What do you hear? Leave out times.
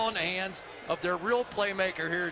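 A man's voice talking excitedly over the play, pitch rising and falling as he exclaims.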